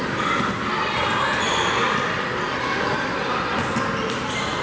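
Basketball being dribbled on a hardwood gym floor during live play, over a steady background of crowd chatter echoing in the gym.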